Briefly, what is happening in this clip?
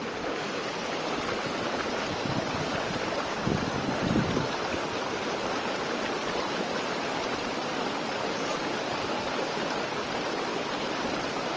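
Steady rushing water noise, even and unbroken.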